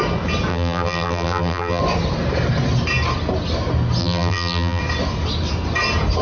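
Stainless steel dog bowls clinking and scraping on a tiled floor as dogs eat from them and bowls are picked up: scattered short metallic clinks, some ringing briefly.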